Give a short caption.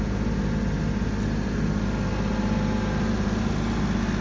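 Mitsubishi Minicab kei truck engine idling steadily.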